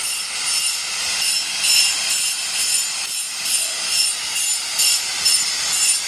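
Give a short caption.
Handheld electric angle grinder cutting red clay floor tiles.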